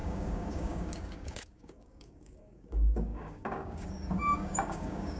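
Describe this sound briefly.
Cat eating dry kibble from a plastic gravity feeder: scattered clicks and knocks of food and face against the plastic tray.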